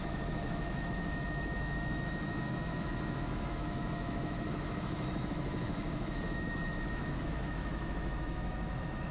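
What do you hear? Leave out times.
Helicopter's turbine engine and rotor running loud and steady, a constant high whine over dense, even noise.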